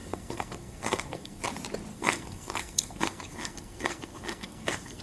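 A person chewing a mouthful of food with the mouth closed, picked up close to the microphone: a run of small, irregular wet clicks and soft crunches.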